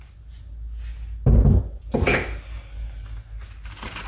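Two knocks about a second apart as things are handled on the countertop, then, from about three and a half seconds in, a steady rubbing hiss of gloved palms rolling a lump of plumber's putty into a rope.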